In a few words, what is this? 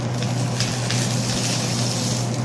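pouring rice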